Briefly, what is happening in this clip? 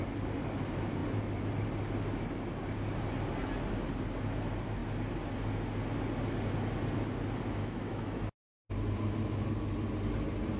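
Classic cars cruising slowly past one after another, their engines running low and steady over an even background hiss.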